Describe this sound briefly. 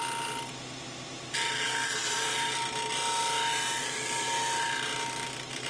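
A belt/disc sander runs steadily while a thin wood workpiece is pressed against the spinning sanding disc to round off its corners.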